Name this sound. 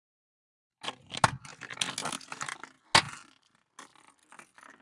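plastic cups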